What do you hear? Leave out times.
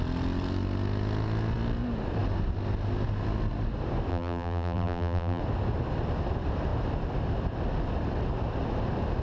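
KTM 690 Duke's single-cylinder engine running through an Akrapovic slip-on exhaust with the catalytic converter bypassed, heard on the move.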